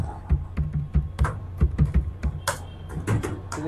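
Computer keyboard keys tapped in a quick, irregular run of about a dozen faint keystrokes as a name is typed.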